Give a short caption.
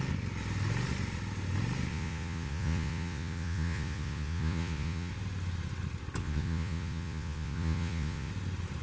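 2008 Kawasaki Nomad 1600's V-twin engine with its stock exhaust, idling steadily.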